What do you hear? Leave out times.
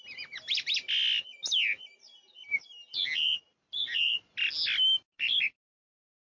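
Black-collared starling calling.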